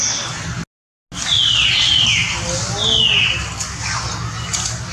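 Three short, high-pitched animal calls, each falling in pitch, after a brief dropout in the sound about a second in.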